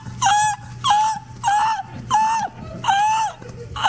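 A rapid run of short, high, dog-like whimpering cries, about two a second. Each one rises and then falls in pitch.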